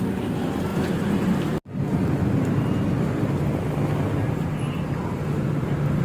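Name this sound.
road traffic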